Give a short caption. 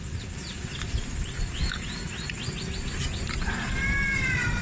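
Outdoor ambience with a low wind rumble and scattered small clicks.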